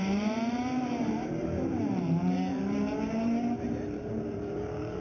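Two drag-racing cars launching from the line and accelerating hard down the strip, their engine pitch climbing and then dropping back at gear changes about two seconds in.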